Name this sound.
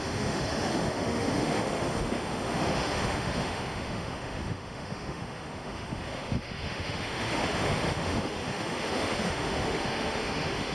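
ocean waves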